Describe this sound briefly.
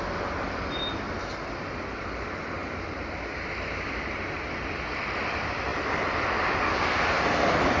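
Road traffic on a busy city street.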